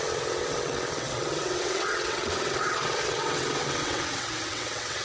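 A steady machine-like hum with two short bird calls, about two and three seconds in.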